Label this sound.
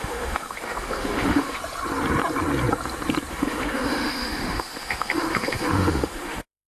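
underwater noise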